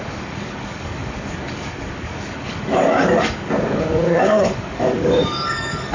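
Dog whimpering and whining: several short, pitched cries in bouts starting about halfway through, after a quieter first half.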